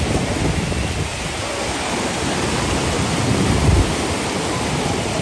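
Small waves breaking and washing up on a Lake Michigan beach, a steady surf wash, with wind buffeting the microphone in a low rumble that is strongest about four seconds in.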